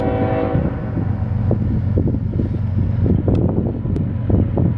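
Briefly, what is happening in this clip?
CSX diesel freight locomotive approaching and passing.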